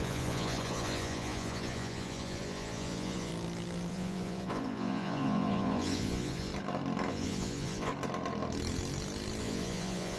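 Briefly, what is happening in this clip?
Salvaged LML scooter engine, freshly started on a homemade cultivator frame, running.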